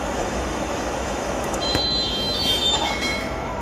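Steady traffic and engine noise heard from inside a car in slow city traffic. About two seconds in, there is a short cluster of high-pitched beeping tones that lasts just over a second.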